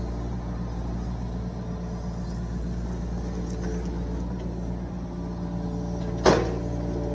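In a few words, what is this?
excavator engine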